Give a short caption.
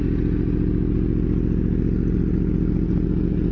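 Yamaha YZF-R1 RN32's crossplane inline-four engine, running through an Austin Racing slip-on exhaust, holding a loud, steady idle.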